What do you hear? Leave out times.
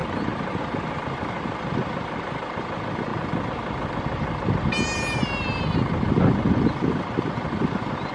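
Low, continuous rumbling noise that swells and fades in irregular gusts, like wind buffeting the microphone.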